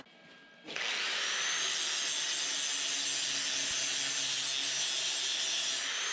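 Handheld angle grinder grinding steel: after a brief noisy burst at the start, the motor spins up about a second in and grinds steadily, its whine rising as it comes up to speed and climbing again near the end.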